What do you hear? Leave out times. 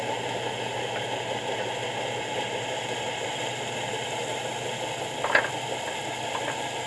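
Underwater ambience heard through a waterproof camera housing resting in a crab trap: a steady muffled hiss over a low hum.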